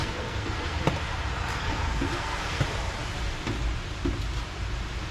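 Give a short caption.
Automotive wiring being dragged through the engine bay toward the firewall grommet: irregular light clicks and rustles as the wires rub and catch, over a steady hiss and low rumble.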